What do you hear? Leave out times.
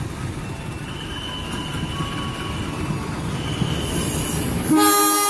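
Diesel locomotive hauling a passenger train.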